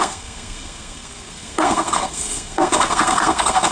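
A coin scratching the coating off a paper scratch card in rapid back-and-forth strokes: a short burst at the start, a sudden scrape about two seconds in, and a longer run of scratching through the last second.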